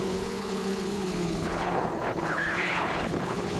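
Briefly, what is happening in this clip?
Racing quadcopter's motors and propellers whining, heard from its onboard camera, the pitch bending up and down with throttle.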